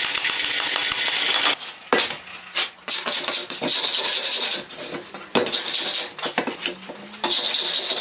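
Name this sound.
forging hammer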